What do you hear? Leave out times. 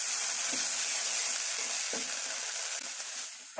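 Minced garlic sizzling in hot fat in a nonstick frying pan, with a steady hiss that breaks off briefly several times.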